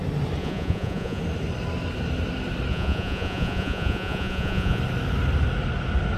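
Taichung Metro Green Line EMU pulling out of the station and accelerating away, with a steady rumble from wheels on the track. About a second in, a steady two-tone electric whine from the train's traction drive sets in and holds.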